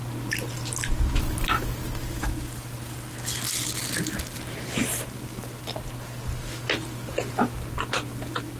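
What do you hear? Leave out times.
Close-miked chewing and biting of a donut, with sharp wet mouth clicks and small crunches scattered throughout.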